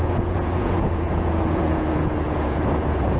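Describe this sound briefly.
Boat's outboard motor running steadily underway, with wind buffeting the microphone.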